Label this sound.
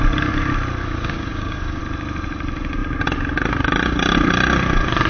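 motorcycle engine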